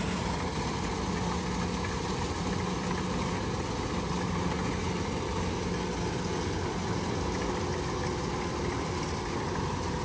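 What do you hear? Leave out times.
Kubota DC-105X rice combine harvesters, diesel engines and threshing gear running in a steady drone under load as they cut lodged rice.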